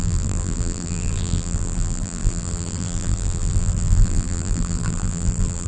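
Wind rumbling on the microphone under a steady high-pitched insect drone, with a faint chirp or two.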